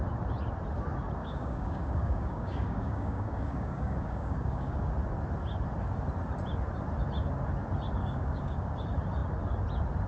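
Outdoor background of a steady low rumble, with faint, short bird chirps scattered throughout.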